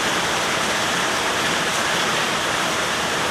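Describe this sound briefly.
Heavy rain falling on the garage, a steady, even hiss that holds at one level throughout.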